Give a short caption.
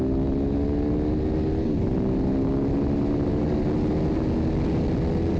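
Ducati 848 EVO's L-twin engine through its Termignoni exhaust, pulling hard at highway speed.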